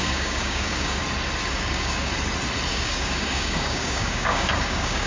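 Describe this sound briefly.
Heavy diesel earthmoving machinery running steadily with a low engine rumble and a steady hum.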